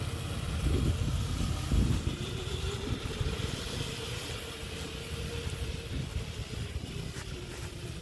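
Homemade electric go-kart driven by a car alternator used as a motor, run from an inverter, pulling away: a steady mid-pitched motor whine that rises a little, holds, and fades near the end, with a fainter high whine above it. Low rumble and a couple of knocks sound about a half and one and a half seconds in.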